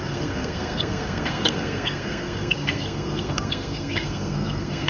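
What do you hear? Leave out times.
Birds chirping: many short, high chirps scattered throughout, over a low steady hum.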